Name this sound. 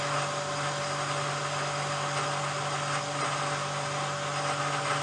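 milling machine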